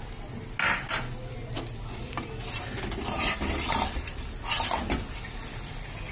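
Spatula stirring thick chicken korma in a metal pot, scraping against the pot. There are a few sharp clacks, the loudest two close together about a second in.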